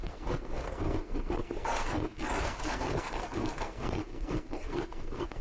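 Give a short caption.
Refrozen shaved ice being bitten and chewed: a dense, rapid run of crisp crunches, with a few louder bites along the way.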